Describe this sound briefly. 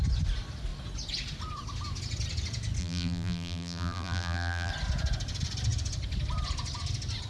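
Birds chirping and calling outdoors: many short, sharp high chirps.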